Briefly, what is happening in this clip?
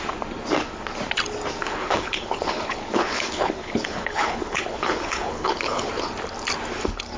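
Close-miked eating of curried egg and rice: chewing with many short, irregular wet mouth smacks and clicks.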